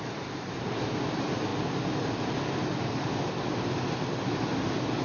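Motorboat under way at speed: the engine running steadily under the rush of the churning wake, growing a little louder about a second in.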